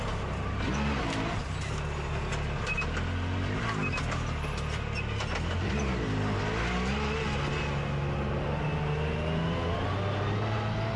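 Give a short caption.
Side-by-side UTV engine running under load, its pitch rising and falling as the throttle is worked.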